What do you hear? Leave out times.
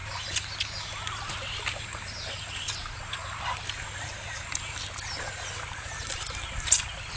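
Close-up eating sounds of people picking meat off small grilled bird bones with their fingers and chewing.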